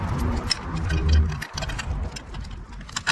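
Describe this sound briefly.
Clicks, knocks and light rattling of small metal and plastic parts being handled and fitted together as a homemade lever scale is assembled.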